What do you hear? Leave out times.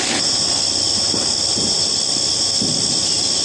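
Steady, high-pitched insect chorus, a continuous trill.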